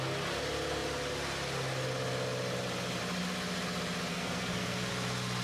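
Subaru WRX's turbocharged flat-four engine idling steadily with the hood open and an aftermarket COBB intake fitted, a strong hiss over the engine note.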